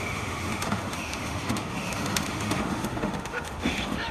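Battery-powered ride-on toy Jeep driving on an asphalt driveway: its electric motor gives a steady whine and its hard plastic wheels rumble on the asphalt, with a few small clicks and knocks.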